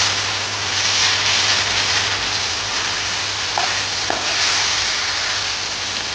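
Chopped beans and potato sizzling steadily as they fry in a wok, stirred with a metal spatula that clicks against the pan a few times.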